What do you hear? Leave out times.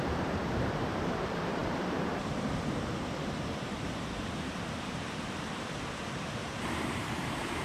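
Rocky river running over boulders and small rapids, a steady rushing of water.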